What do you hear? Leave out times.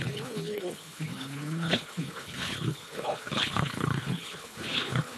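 Lions calling.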